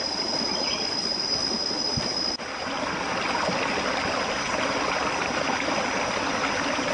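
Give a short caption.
Steady rushing noise of a flowing stream.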